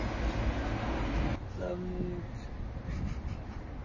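Steady low rumbling noise in a moving Ferris wheel gondola, which drops off abruptly about one and a half seconds in and continues more quietly. A voice says 'mètres' just after the drop.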